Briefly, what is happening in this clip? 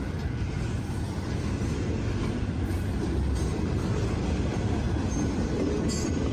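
Double-stack intermodal freight train's well cars rolling past: a steady rumble of steel wheels on rail, with a few brief high squeaks now and then.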